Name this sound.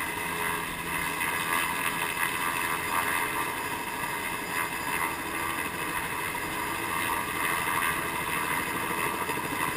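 dirt bike engine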